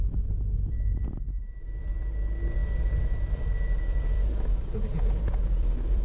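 Car running with a steady low rumble of engine and road noise. A faint steady high tone sounds in the first half, and the sound dips briefly about a second in.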